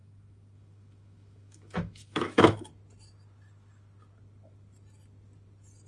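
A brief clatter of small hard tools and objects knocking on a workbench during hand-soldering of a circuit board: a quick run of sharp clicks and knocks about two seconds in, then a few faint ticks.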